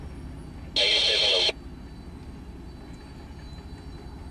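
Freight train cars rolling past with a steady low rumble. About a second in, a short, loud burst of radio scanner static starts and cuts off abruptly.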